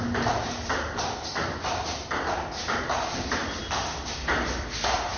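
Table tennis rally: the ball clicks off the bats and the table in a steady back-and-forth, about two to three hits a second.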